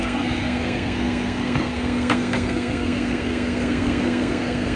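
Steady mechanical hum at one pitch over a background hiss, with a few faint clicks a little past two seconds in.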